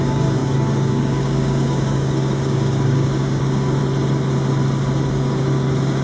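Helicopter engine and rotor droning steadily, heard from inside the cabin.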